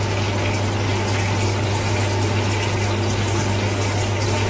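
Pan of food simmering under a glass lid: a steady watery hiss and bubbling, with a steady low hum underneath.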